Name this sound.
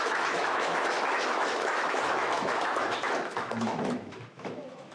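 applause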